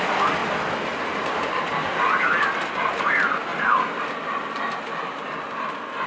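Electric Railroad Company sound board in a model steam locomotive playing steady steam chuffing through the engine's small speaker while the engine runs on the track. A few short pitched sounds glide up and down about two and a half to three and a half seconds in.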